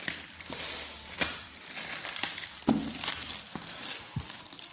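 Black plastic mailer bag crinkling and tearing as it is cut open with a box cutter and pulled apart by hand, with many short crackles.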